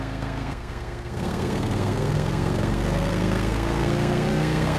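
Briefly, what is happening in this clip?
Stock 2024 Harley-Davidson Milwaukee-Eight 117 V-twin running on a chassis dynamometer for a baseline power run.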